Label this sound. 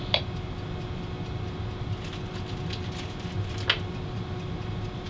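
cat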